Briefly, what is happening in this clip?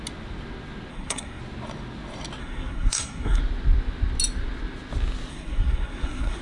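Scattered metal clicks, clinks and knocks as turntable parts (metal plates, aluminium feet, small screws) are handled and fitted together, with a few dull bumps of the plates being set down.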